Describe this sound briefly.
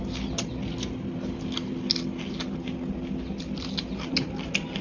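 Close-miked chewing with frequent wet mouth clicks, mixed with fingers working rice and vegetables on a plate, over a steady low hum.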